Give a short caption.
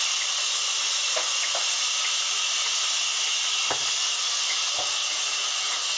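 A sawmill saw cutting through a thick wooden slab that is being fed by hand. It makes a steady, loud hiss, with a few faint ticks and knocks in the later part.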